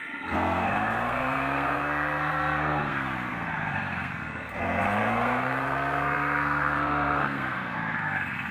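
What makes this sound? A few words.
brush cutter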